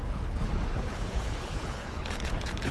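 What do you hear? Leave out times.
Busy airport entrance ambience on a handheld microphone: a steady low rumble under scattered voices of passers-by.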